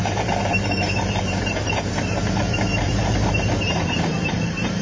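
Tracked armoured vehicle on the move: its engine runs steadily under the clatter of its steel tracks.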